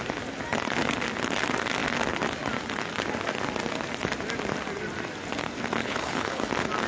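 Heavy rain pouring down on wet pavement: a dense, steady hiss, thick with the sharp splashes of single drops.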